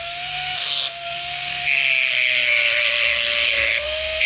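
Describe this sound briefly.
Die grinder with a sanding disc sanding down the cut steel tang stub of an AK-pattern rifle receiver.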